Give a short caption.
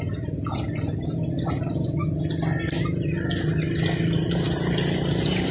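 A low, steady engine hum grows gradually louder.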